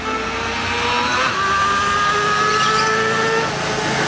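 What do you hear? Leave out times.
A Suzuki sport motorcycle's engine being revved while standing still. The pitch first climbs gradually.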